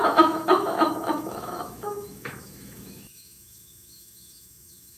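A voice exclaiming and muttering without clear words, fading out over the first two and a half seconds, then near silence with a few faint high chirps.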